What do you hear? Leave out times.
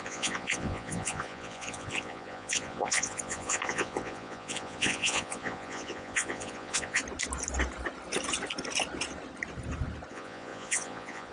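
Close-miked chewing and mouth sounds of someone eating a frosted donut.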